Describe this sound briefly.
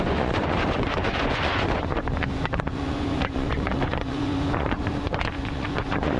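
Kawasaki ZX-9R inline-four sport-bike engine running at cruising revs under heavy wind noise on the helmet microphone.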